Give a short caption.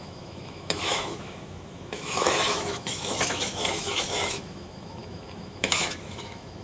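Spatula scraping and stirring around a metal kadai of thin, melting sugarcane-jaggery syrup, in repeated strokes with short pauses between.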